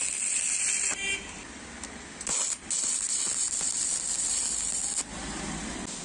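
Stick-welding arc crackling and hissing as the electrode burns on a steel plate. It breaks off about a second in, strikes again with a sharp crack, and stops for good about five seconds in.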